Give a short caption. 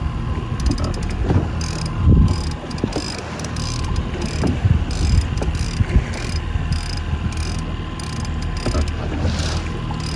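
Trolling reel being cranked in against a hooked salmon.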